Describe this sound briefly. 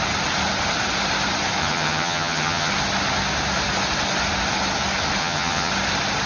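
Steady rush of fountain water jets spraying and splashing into a pool, mixed with road traffic.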